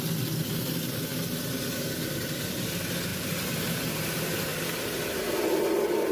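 High-pressure rinse water spraying against the car's body and windows, heard from inside the cabin. It is a loud, steady rush over a low machine drone, and it swells near the end.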